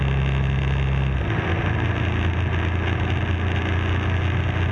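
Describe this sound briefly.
BMW F650 motorcycle engine running steadily while the bike cruises at road speed.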